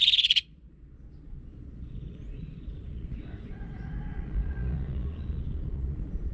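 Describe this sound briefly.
Orange-headed thrush (Geokichla citrina) singing loudly in two bursts.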